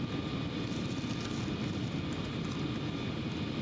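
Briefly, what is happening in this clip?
Boeing 777-200 cabin noise during the descent to land, heard at a window seat: a steady rush of airflow and engine noise, deepest at the bottom, with a few faint steady whining tones above it.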